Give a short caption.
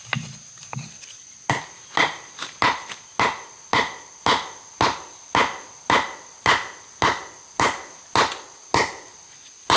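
A tool chopping wood.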